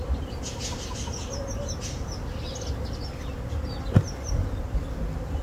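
A bee's steady, faint buzz, with small birds chirping high and briefly in the background. A single sharp knock about three and a half seconds in.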